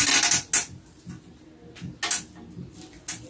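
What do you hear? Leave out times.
Plastic cable ties being pulled tight through their locks: short bursts of rapid ratcheting clicks.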